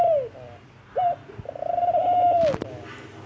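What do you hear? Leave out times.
White dove cooing over and over.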